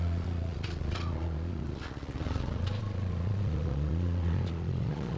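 Ford Ranger pickup's engine running as the truck pulls away slowly, its note dipping briefly about two seconds in. A couple of sharp clicks sound about a second in.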